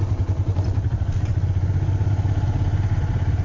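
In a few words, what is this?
motorcycle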